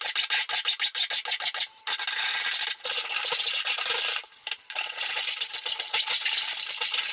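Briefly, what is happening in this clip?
Bandsaw running and cutting through a laminated wood paddle blank, a steady rushing noise.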